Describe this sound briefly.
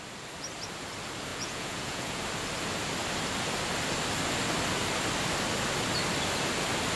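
Waterfall and rainforest ambience.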